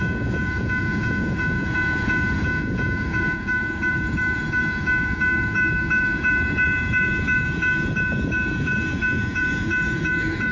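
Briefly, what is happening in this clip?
Freight train of tank cars rolling past: a steady rumble of wheels on the rails, with a steady high ringing tone above it from the grade crossing's warning bell.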